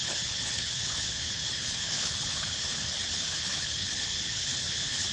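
Steady, unbroken high-pitched drone of an insect chorus in the trees, with a low rumble underneath.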